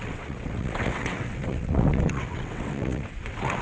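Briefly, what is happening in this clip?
Skis hissing and scraping through chopped-up snow, with wind buffeting the camera microphone.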